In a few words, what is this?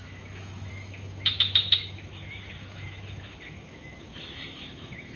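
insects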